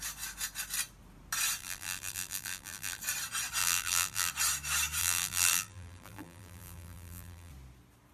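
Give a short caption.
Wet tile saw cutting tile.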